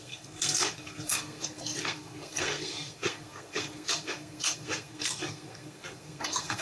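A potato chip being chewed with the mouth closed: faint, irregular crisp crunches, several a second, over a faint steady low hum.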